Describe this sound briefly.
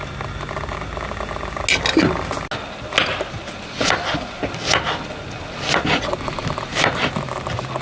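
Knife dicing an onion on a wooden cutting board.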